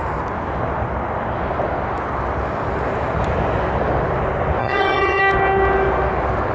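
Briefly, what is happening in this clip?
Pesa Dragon2 six-axle electric locomotive hauling a container train on approach, its steady rumble slowly growing louder.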